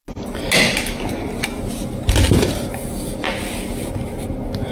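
Handling noise from a phone held in the hand: three soft rubs and knocks about a second apart, the middle one a low thump.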